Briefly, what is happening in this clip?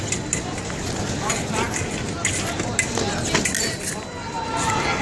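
Hubbub of a busy fencing tournament hall: steady background voices.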